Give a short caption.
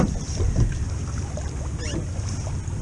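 Steady low rumble of a small fishing boat on open water.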